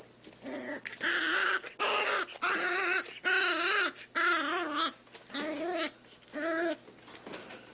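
Four-week-old Irish Terrier puppy whimpering: a run of about eight short, whiny cries with a wavering pitch, which stop a couple of seconds before the end.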